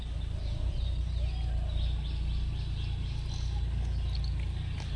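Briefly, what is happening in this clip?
Pond-side outdoor ambience.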